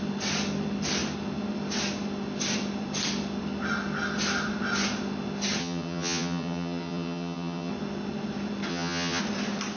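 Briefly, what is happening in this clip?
Aerosol spray-paint can spraying black paint onto car trim in several long bursts over the first part.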